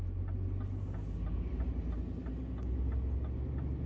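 Scania truck's diesel engine heard from inside the cab while driving, a steady low drone, with a faint regular ticking over it.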